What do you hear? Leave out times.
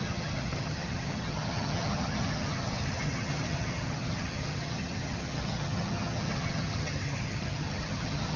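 Freight train cars rolling past, a loud, steady noise of steel wheels on rails.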